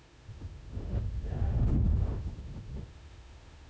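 Wind buffeting the microphone: a low rumble that swells to its loudest about two seconds in and then dies back, with a faint voice under it.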